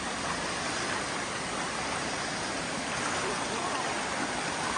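Shallow, fast-flowing stream rushing over rocks: a steady, loud rush of water.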